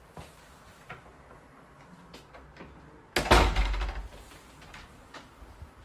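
A wood-veneer cupboard door being handled and opened, with light clicks and knocks and one heavy thud about three and a half seconds in.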